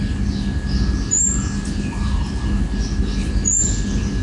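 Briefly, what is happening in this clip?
Birds chirping.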